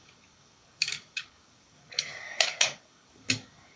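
Small Norev die-cast model cars being handled on cardboard and a wooden floor: a few sharp clicks, a short scraping rattle about two seconds in, and another click near the end as a car is pushed into its parking slot.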